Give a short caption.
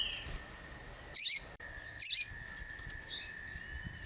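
Female papa-capim seedeater calling.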